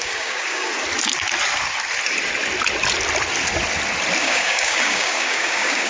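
River water flowing with a steady rush. A few sharp clicks come about one and a half seconds in and once more a second later.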